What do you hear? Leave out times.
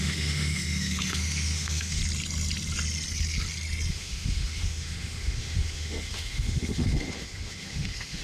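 Tap water pouring and splashing onto fish in a metal foil pan as they are washed and scaled with a knife, with scattered scrapes and clicks of the blade.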